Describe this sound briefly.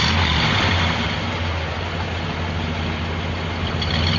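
The 455 cubic-inch Rocket V8 of a 1971 Oldsmobile 442 W-30 idling through its true dual exhaust, blipped to short revs several times and settling back to idle after each.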